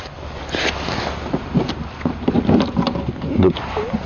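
Small clicks, knocks and scuffs of hands working the latch of an RV's exterior compartment door, over a steady low hum.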